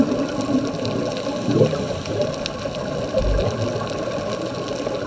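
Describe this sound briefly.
Underwater recording of scuba divers breathing through their regulators.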